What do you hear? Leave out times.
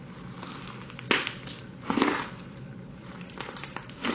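Thick slime mixed with iridescent glitter flakes, squeezed and poked by hand, giving irregular short squishing crackles.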